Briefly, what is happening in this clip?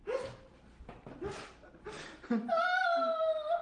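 Laughter in short bursts.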